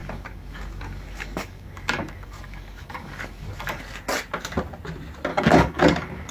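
Handling noise of clear plastic tubing and a plastic water bottle: a run of light knocks and rattles, the loudest pair about five and a half seconds in as the hose is pushed into the bottle's neck. A faint low hum underneath stops shortly before the end.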